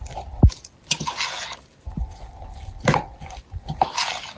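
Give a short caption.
A metal spoon stirring a mix of shredded raw cabbage, carrot and capsicum with chicken and mayonnaise in a ceramic bowl. The crisp vegetables rustle and crunch in short swishes, with irregular sharp clinks of the spoon against the bowl.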